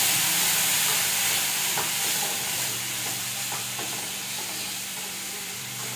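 Onions and spice tempering sizzling in hot oil in a pan while being stirred, the spoon scraping the pan a few times. The sizzle slowly gets quieter.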